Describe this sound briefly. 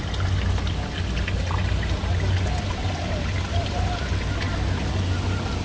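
Warm hot-spring water pouring and trickling out of a narrow rock cleft over the stones, a steady flow.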